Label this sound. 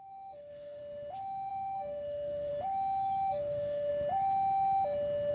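crossing alarm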